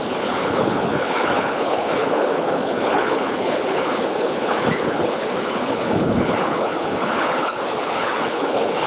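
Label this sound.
church bell, freight train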